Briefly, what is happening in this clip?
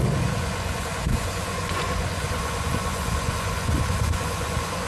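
Mercedes-Benz Unimog road-rail truck's diesel engine running steadily at idle while its crane works.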